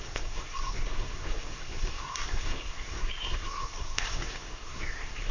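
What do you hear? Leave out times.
Several birds calling around a pond: short whistled chirps that rise and fall.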